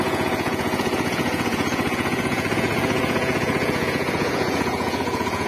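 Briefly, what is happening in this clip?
Walk-behind power tiller's single-cylinder diesel engine running steadily under load with a fast, even knocking beat while its rotary tines dig a furrow.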